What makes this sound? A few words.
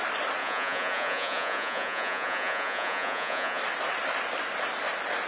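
applause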